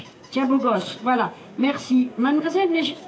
Pl. du Maréchal Foch, Saint-Omer, France - Marché de St-Omer
St-Omer
Ambiance du marché
La vendeuse de parfums (et ses nombreux cadeaux...)